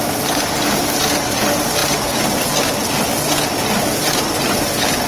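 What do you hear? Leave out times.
AB Dick 9810 mini offset press running and printing, a steady mechanical clatter with fast, regular clicking.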